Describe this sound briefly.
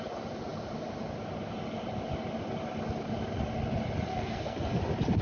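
Class 153 diesel multiple unit's underfloor engine running at low revs, a steady low rumble.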